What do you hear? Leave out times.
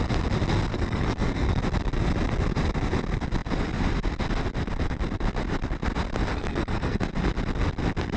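Motorcycle riding on the road: engine and road noise under heavy wind buffeting on the microphone.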